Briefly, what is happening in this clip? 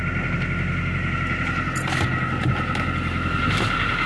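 2004 Toyota Corolla's four-cylinder engine idling steadily right after a hard cold start at about −23 °C, with a steady whine over the low hum.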